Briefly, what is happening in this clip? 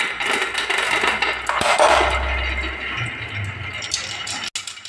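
Glass marbles rolling and clattering along a wooden marble-run track, clicking against the wood and each other in short bursts.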